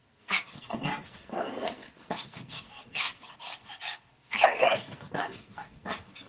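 Shih Tzu play-growling and huffing in many short outbursts while spinning, with the loudest outburst about four and a half seconds in.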